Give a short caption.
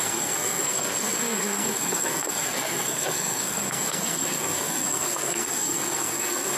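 Forest insects keeping up a steady high-pitched drone on one unbroken tone, with scattered light clicks and rustles from the leaf litter.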